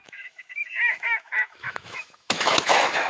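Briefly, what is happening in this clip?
Ducks calling.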